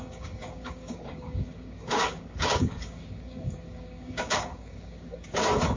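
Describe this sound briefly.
Sumitomo SH210 excavator's diesel engine running steadily while its bucket dumps earth fill into a steel dump-truck bed.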